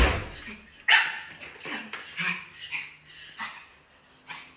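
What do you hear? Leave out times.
A small dog barking and yipping in short, irregular bursts.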